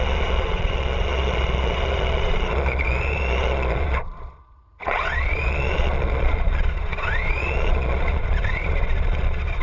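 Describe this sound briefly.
Traxxas Bandit RC buggy's brushless electric motor and drivetrain whining loudly under full throttle, wheels spinning while the car is stuck.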